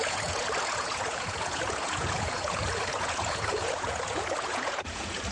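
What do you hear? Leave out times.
River water rushing steadily.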